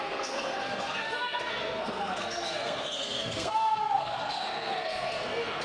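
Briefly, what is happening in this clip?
Basketball game sound in a large gym hall: the ball bouncing on the hardwood court amid continuous voices from players and spectators.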